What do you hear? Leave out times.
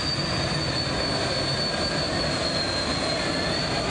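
Modified pulling tractor running at full power while hauling the weight-transfer sled.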